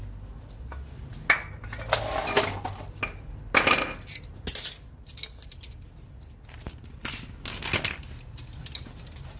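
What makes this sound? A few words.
hand tools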